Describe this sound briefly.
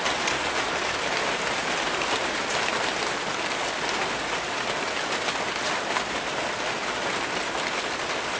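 Steady rainfall: an even, dense hiss of many drops.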